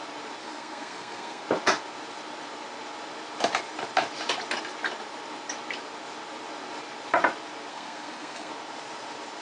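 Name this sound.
plastic container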